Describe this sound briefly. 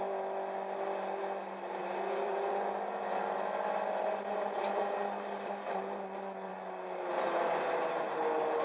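1995 Plymouth Neon ACR's 2.0-litre SOHC four-cylinder engine, heard from inside the cabin, driven hard on a road course.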